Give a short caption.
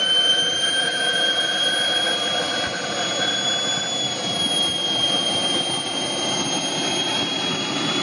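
Model gas-turbine engine of a radio-controlled F-15 jet spooling up on the ground. A high whine climbs in pitch and levels off.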